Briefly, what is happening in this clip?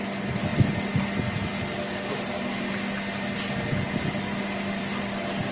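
Steady hissing background noise with a low hum.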